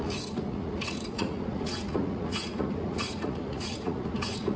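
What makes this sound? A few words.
ratchet wrench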